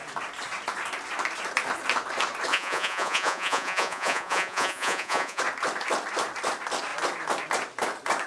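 Audience applauding, with individual claps standing out sharply. It dies away near the end.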